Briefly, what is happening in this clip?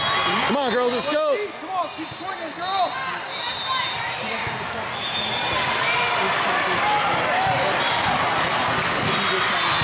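Volleyball being played in a large, echoing hall: a continuous din of players' and spectators' voices, with the thuds of the ball being served, passed and hit.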